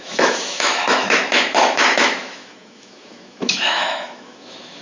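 Hands clapping quickly, about nine sharp claps in the first two seconds, with breathy gasps between them, then a short hissing breath a little over three and a half seconds in: a reaction to the burn of ghost-pepper chili in the mouth.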